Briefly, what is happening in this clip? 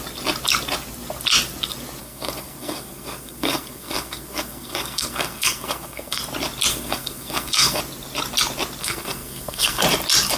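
Close-up eating sounds of sauce-coated Korean fried chicken (yangnyeom chicken): short, sharp crunches from biting the crisp coating and chewing, scattered irregularly.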